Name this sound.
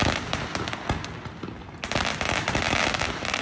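firework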